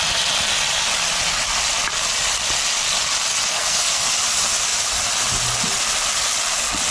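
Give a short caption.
Dried barberries sizzling in oil in a metal frying pan, stirred with a metal spoon that taps and scrapes the pan now and then over a steady hiss.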